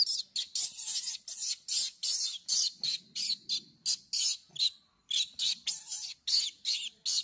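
Baby macaque screaming in a rapid string of short, high-pitched cries, about three a second: distress crying.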